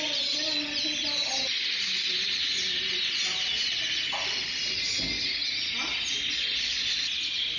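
Many domestic canaries singing at once: a dense, continuous chorus of overlapping fast trills and chirps.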